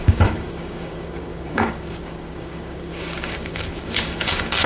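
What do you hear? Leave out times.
Chef's knife cutting through a head of broccoli on a wooden cutting board. There are a couple of single knocks of blade or broccoli on the board.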